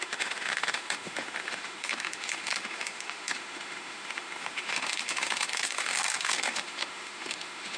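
Clear plastic action-figure packaging crinkling and crackling with many sharp clicks as it is handled and pried open, busiest a little past the middle. A faint steady hum runs underneath.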